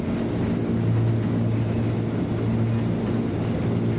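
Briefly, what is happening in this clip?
Former JR East 205-series electric commuter train standing at the platform, its onboard equipment humming steadily and swelling a little now and then.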